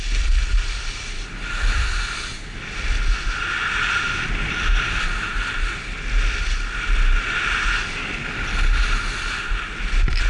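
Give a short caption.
Skis scraping and hissing over groomed snow as the skier carves turns, the swish rising and falling with each turn, over a low rumble of wind buffeting the microphone.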